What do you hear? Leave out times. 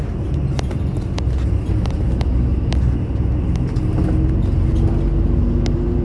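Isuzu Erga Mio city bus's diesel engine running under way, heard from inside the passenger cabin, with a steady whine while the bus pulls.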